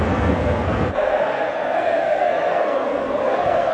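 Stadium crowd noise: a large football crowd chanting and cheering in a steady roar. The low rumble underneath drops away about a second in.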